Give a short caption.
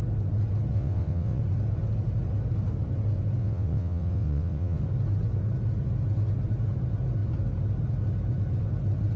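Boeing 737-800's CFM56 turbofan engines at takeoff thrust during the takeoff roll, heard inside the cabin over the wing as a steady, loud, low rumble.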